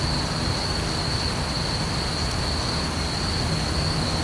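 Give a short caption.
Crickets singing: a faint, steady high chirring, over a low background hum.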